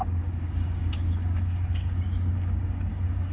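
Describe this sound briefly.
Hens clucking softly now and then, with scattered small clicks, over a steady low rumble.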